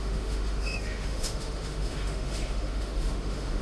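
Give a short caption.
Steady low rumble of street traffic, with a few sharp clicks.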